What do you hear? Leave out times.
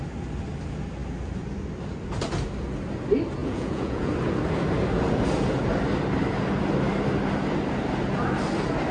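New York City subway train noise: a steady rumble with a low hum that carries on through the platform and stairway.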